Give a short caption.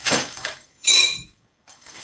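Kitchen handling sounds while a teaspoon of salt is measured out: scattered soft knocks and rustles.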